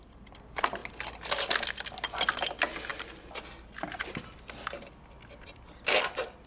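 Hands working loose the thermostat housing and rubber coolant hoses on a motorcycle engine: irregular clicks, light knocks and rubbing of hose and parts. There is a busy stretch about half a second in and another near the end.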